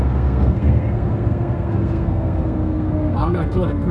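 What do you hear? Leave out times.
Truck engine droning steadily with road noise, heard inside the cab at highway speed.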